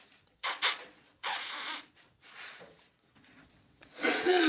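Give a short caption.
Black Cane Corso puppy chewing a rubber chew toy: scattered small clicks and gnawing noises, with a couple of short, louder breathy bursts.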